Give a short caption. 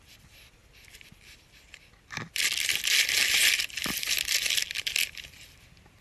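Foil snack packet crinkling as a cat noses into it and licks food from inside.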